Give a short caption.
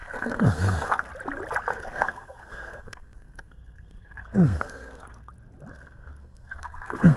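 Swimming-pool water sloshing and splashing as swimmers move through it, with several short swooshes.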